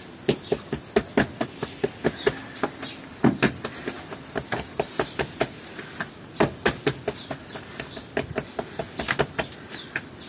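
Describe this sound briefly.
A series of sharp knocks and taps.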